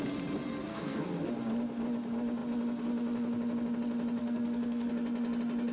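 Jet ski engine running close by, stepping up in speed about one and a half seconds in and then holding a steady, pulsing note.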